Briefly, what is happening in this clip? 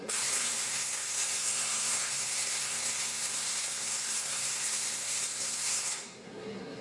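Flux-core wire welder laying a bead on quarter-inch steel bar.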